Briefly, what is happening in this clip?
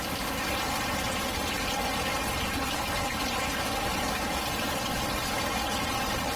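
Steady rain falling, a continuous wash of water, with a couple of sharper drop hits.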